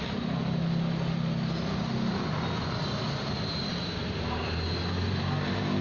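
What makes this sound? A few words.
traffic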